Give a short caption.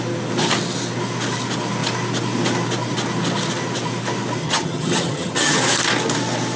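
HP inkjet printer printing, running with many small clicks as paper feeds out.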